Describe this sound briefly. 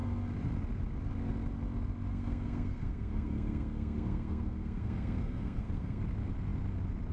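Honda Varadero XL1000 motorcycle's V-twin engine running under way, its pitch rising and falling with the throttle.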